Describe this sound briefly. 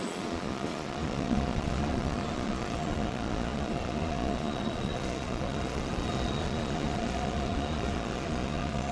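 DB ICE high-speed train rolling slowly past.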